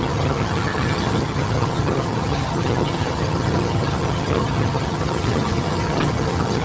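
Engine oil pouring from a plastic jug through a plastic funnel into a marine diesel engine's oil filler, a faint steady trickle. A light knock near the end.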